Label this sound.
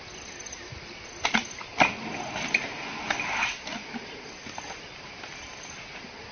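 elephant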